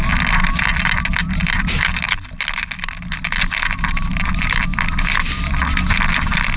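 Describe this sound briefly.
Loud, steady low rumble laced with constant crackling and scraping, from a low-mounted camera jolting and rubbing on its mount as it moves along a paved sidewalk. The rumble briefly drops out a few times.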